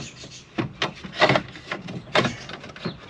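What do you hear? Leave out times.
Irregular clicks, knocks and scrapes of hand tools and car parts being handled during disassembly work on the car.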